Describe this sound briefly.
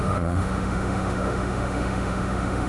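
Steady motor hum of an electric room fan, even and unchanging.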